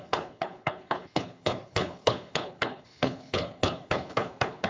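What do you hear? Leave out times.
Wood chisel driven into a board by mallet blows, chopping away wood to level a layer down to a marked line.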